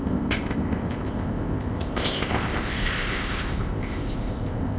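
Plastic hinge lock of a folding bed safety rail clicking as it is released: a faint click about half a second in and a sharper one a little after two seconds. Then about a second and a half of rustling as the fabric-covered rail folds down.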